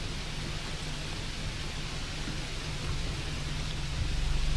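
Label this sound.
hiss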